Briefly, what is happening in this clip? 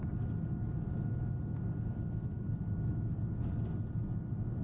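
Airbus A330-243's Rolls-Royce Trent 772 turbofan engines at takeoff thrust during the takeoff roll, heard from inside the cabin.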